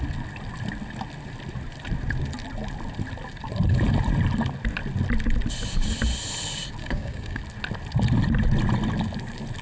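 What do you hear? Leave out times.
Scuba regulator heard underwater.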